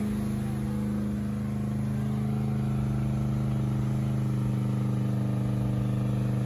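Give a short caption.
Diesel pickup truck engine held at steady high revs through a burnout, its rear tyres spinning and smoking on the pavement. The engine note stays at an even pitch throughout, with little rise or fall.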